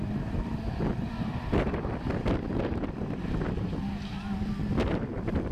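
Several autograss racing car engines running and revving together, a steady engine drone with wavering pitch, with wind buffeting the microphone.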